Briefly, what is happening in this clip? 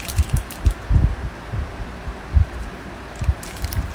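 Close-up wet licking of a hard lollipop: crackly mouth noises with scattered low thumps from the phone being handled.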